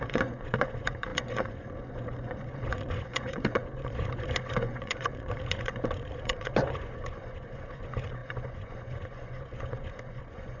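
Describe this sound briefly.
Mountain bike ridden fast along a dirt trail: a steady rush of wind and tyre noise, with frequent rattling clicks and knocks as the bike goes over bumps.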